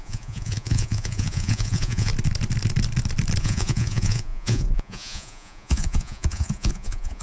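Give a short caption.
Steady typing on a thin pantograph (scissor-switch) keyboard.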